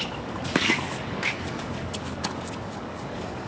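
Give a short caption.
Tennis rally on a hard court.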